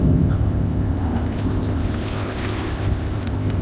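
Steady low wind rumble on the microphone over the wash of small waves against a rocky shore, with two faint clicks about three and a half seconds in.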